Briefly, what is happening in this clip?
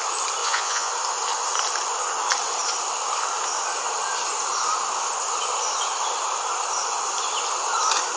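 Steady rainforest insect chorus: a constant high trilling over an even lower hum, with a few faint short chirps scattered through it.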